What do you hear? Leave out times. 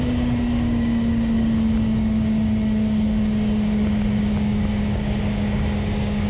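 Yamaha YZF-R6's inline-four engine running at a steady cruise.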